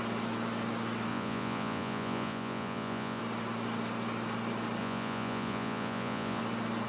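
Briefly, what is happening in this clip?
Stick-welding arc crackling and hissing steadily on a loader's bucket-tilt pin bracket.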